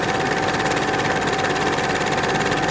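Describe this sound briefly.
Steady whirring and clatter of an 8 mm film projector running, with a constant held hum; the only soundtrack of silent home-movie footage transferred from film.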